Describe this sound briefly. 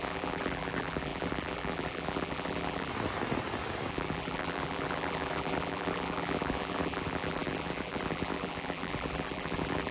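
Heavy rain pouring steadily on a concrete lane, roofs and foliage.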